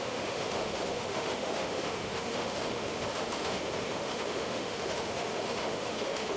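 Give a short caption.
Heavy rain falling steadily on clay roof tiles and leaves, with water pouring off the eaves and many sharp drops ticking through the steady hiss.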